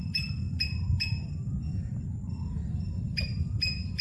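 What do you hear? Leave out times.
A sound clip played from a presentation slide.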